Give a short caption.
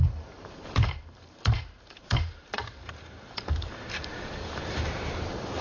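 Husqvarna carpenter's axe chopping a branch laid across a wooden stump: about a dozen sharp wooden chops at uneven intervals.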